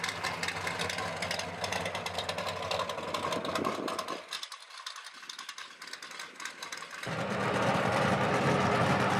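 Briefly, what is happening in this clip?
Drag-racing car engines running and revving, loud and rough. The sound changes abruptly several times as one engine gives way to another.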